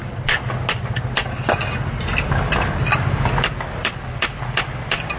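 Hand hammer striking a steel cleaver blank, forged from truck leaf spring, on an anvil: a steady run of sharp, ringing blows, about two to three a second, some lighter than others.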